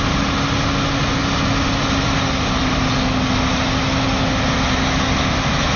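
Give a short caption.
Diesel engine of an old Mack truck pulling a lowboy trailer loaded with an excavator.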